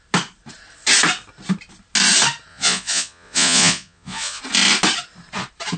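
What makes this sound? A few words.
balloon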